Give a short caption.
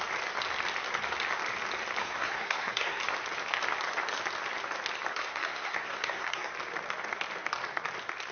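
Audience applauding, starting all at once and holding steady.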